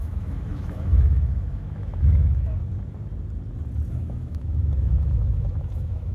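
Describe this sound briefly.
Mercedes-AMG GT R's twin-turbo V8 idling with a deep, steady rumble.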